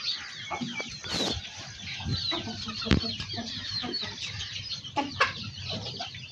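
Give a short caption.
Aseel chickens clucking, with constant high twittering chirps and a few sharp knocks or wing flaps.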